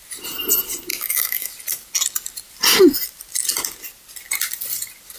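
Paper rustling and crinkling with small clicks as folded origami units are handled and slid together, plus a brief hum about two and a half seconds in that falls in pitch.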